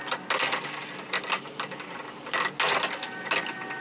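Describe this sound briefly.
Headset cup press tool being unthreaded from a scooter's head tube, its threaded rod spun by hand. It gives irregular metallic clicks and ticks, coming in several quick clusters.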